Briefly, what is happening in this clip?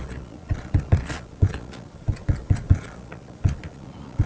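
Fat tip of a dual-tip marker tapped again and again onto paper on a tabletop, dotting a pattern.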